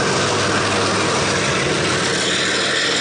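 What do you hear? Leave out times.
Train running at speed: wheels clickety-clacking over rail joints with rushing air.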